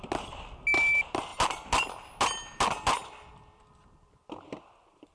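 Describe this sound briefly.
A shot-timer start beep.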